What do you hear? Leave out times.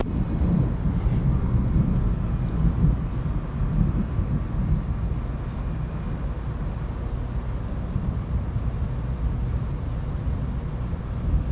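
Steady low rumble of a night thunderstorm.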